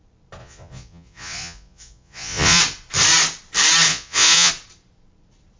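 Cordless drill driving a wood screw through a wooden bed slat into the frame: a few light short runs, then four loud bursts of the motor about half a second apart, stopping about five seconds in.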